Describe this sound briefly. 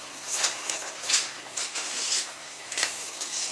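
Fox skin being pulled by hand off a hanging carcass: irregular crackling and tearing as the hide separates from the meat, with scattered sharp snaps and rustles.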